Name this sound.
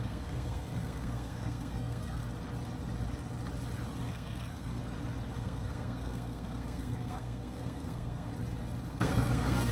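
cooking skillet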